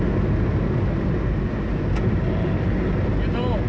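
Car cabin noise at highway speed: a loud, steady low rumble of tyres on the concrete road surface and the running car.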